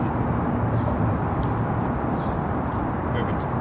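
Steady outdoor urban background noise, a broad even hum of street traffic, with faint brief voices.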